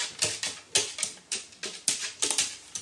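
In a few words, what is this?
crow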